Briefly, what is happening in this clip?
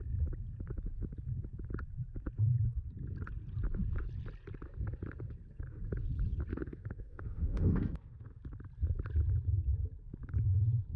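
Muffled underwater rumble and gurgle of water moving around a submerged camera, with many small clicks and crackles throughout.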